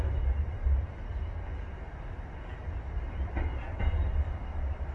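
Freight train of container flat wagons rolling past: a steady low rumble with a few sharp clacks of wheels over rail joints, two of them close together about two-thirds of the way through.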